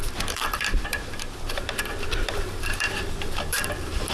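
Irregular small clicks and rustles of a tiny plastic zip tie being handled, threaded and pulled tight around charging-coil wires.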